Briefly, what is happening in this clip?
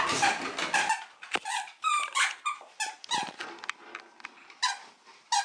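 Small dog whining in many short, high squeaks that bend in pitch, begging excitedly, over the crackle of plastic and paper shopping bags being rummaged through.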